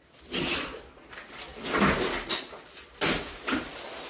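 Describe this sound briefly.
Plastic ceiling panels being pried loose and pulled down: a run of sharp cracks and knocks.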